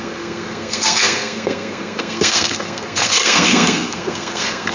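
Cloth rustling and rubbing against the phone's microphone in several short bursts, the loudest a little over three seconds in, over a faint steady hum.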